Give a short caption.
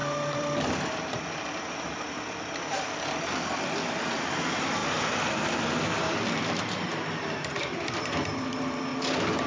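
Truck engine running steadily, its pitch stepping up and down a few times, over small clicks and knocks of hard plastic toy parts being handled.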